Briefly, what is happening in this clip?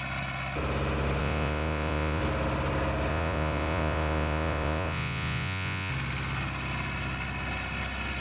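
International 844S tractor's diesel engine running while it pulls a harrow, heard as a string of short clips.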